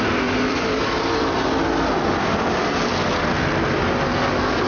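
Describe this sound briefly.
Street stock race car engines running hard on a dirt oval, their pitch rising and falling as the cars go around the track.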